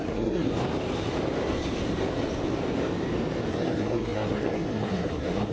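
London Underground Victoria line train running into the platform: a loud, steady rumble of wheels on rail. Near the end a thin whine slowly falls in pitch as the train slows.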